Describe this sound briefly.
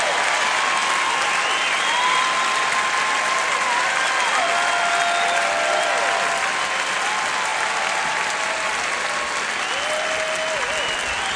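Auditorium audience applauding, with cheering voices rising above the clapping.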